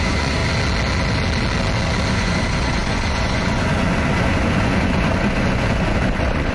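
Delta IV Heavy rocket's three RS-68A engines firing at liftoff, heard close up from the launch pad: a loud, steady roar.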